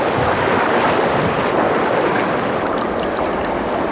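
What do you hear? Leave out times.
Steady, faint rush of a fast-flowing river running over a stony riffle.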